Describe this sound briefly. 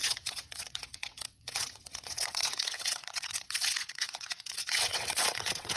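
Foil wrapper of a Donruss Elite football card pack being torn open and crinkled by hand.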